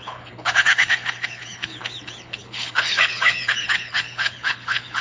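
High-pitched giggling laughter in quick, repeated bursts, in two spells, over a steady low hum.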